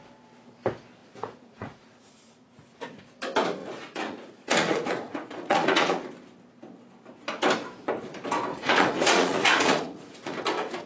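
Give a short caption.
Steel 1935 Ford truck firewall being pushed and worked by hand into a car's cowl for a test fit: irregular clanking, knocking and scraping of sheet metal, in clusters.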